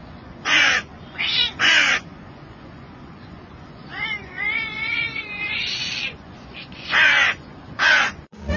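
A hooded crow caws in short harsh calls, three in the first couple of seconds and two more near the end. Between them a cat answers with a drawn-out, wavering meow.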